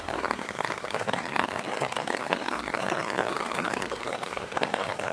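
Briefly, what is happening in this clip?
Steady rain patter, a fine even crackle.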